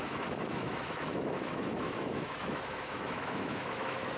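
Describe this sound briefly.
Sport-fishing boat under way while trolling: a steady engine drone mixed with the rush of water along the hull.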